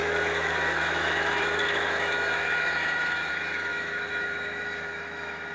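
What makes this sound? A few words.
tractor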